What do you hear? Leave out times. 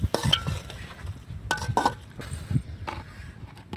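Perforated metal skimmer scraping and knocking against a large aluminium wok while stirring sizzling chopped onion, tomato and pepper masala.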